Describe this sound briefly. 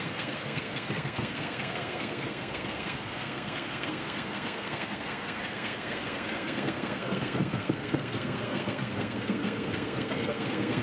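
OO gauge model trains rolling along the track, with a steady rattle of small wheels clicking over the rail joints.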